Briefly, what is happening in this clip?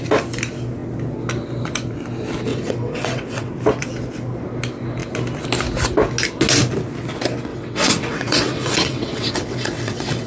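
Hands unboxing a mobile phone: cardboard box and inner tray being opened and handled, with packaging crinkling and tearing and scattered sharp taps and clicks.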